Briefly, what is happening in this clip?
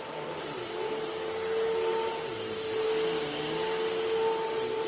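Upright vacuum cleaner running with a steady motor whine.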